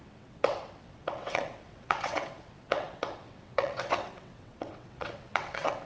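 A thin stick stirring a thick, foamy slime mixture of glue and shaving foam in a small plastic bowl, knocking and scraping against the bowl in sharp, uneven clicks about two a second.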